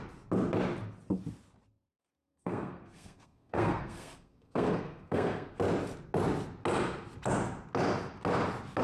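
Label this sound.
hammer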